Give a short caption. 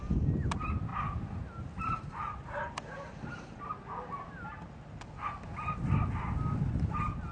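A dog yipping and barking in quick runs of short, high calls, again and again.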